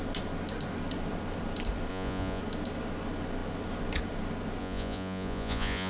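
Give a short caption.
Computer mouse clicking as page items are selected: scattered single clicks and quick pairs of clicks over a low, steady hum.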